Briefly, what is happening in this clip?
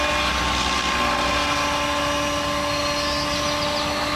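Protos Max V2 radio-controlled model helicopter in flight.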